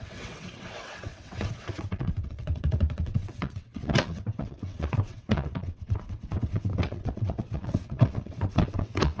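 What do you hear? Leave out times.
A dark blue shopping bag handled close to the microphone: crinkling, scratching and rubbing with frequent sharp taps.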